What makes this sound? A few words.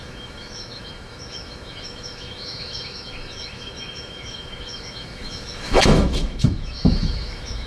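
golf club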